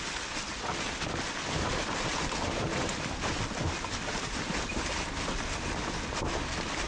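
Fat tires of an e-bike rolling over dry fallen leaves on a trail: a steady crackling rustle, with a few sharp knocks as the bike jolts over bumps.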